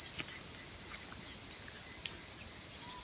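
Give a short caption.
A steady, high-pitched insect chorus continuing without a break, with a few faint scattered clicks.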